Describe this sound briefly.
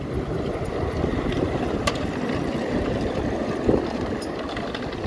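Miniature steam locomotive running past on its track, a steady rushing noise with no clear chuff rhythm.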